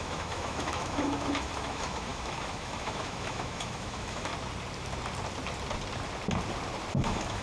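Two sharp knocks close together near the end, as a sheet-metal sawdust baffle is fitted by hand at a bandsaw sawmill's blade guide, over a steady faint hiss with a low hum.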